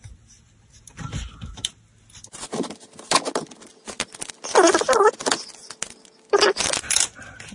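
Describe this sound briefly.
Utility knife blade cutting and scraping at the plastic seal label on a plastic cannabis jar.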